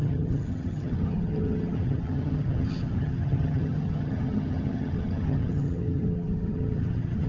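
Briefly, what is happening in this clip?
Toyota Vios race car's engine heard from inside the cabin. It revs up and down.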